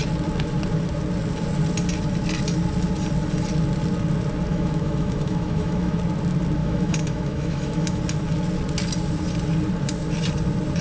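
Fish sizzling with scattered crackles on a briquette grill, over a loud, steady machine hum.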